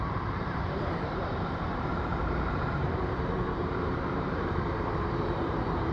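Boeing 737 MAX 8's CFM LEAP-1B jet engines at takeoff thrust: a steady noise that builds slightly as the airliner rolls and lifts off.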